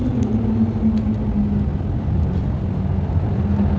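Steady low rumble of vehicle engines on a city street, with a constant low hum running under it.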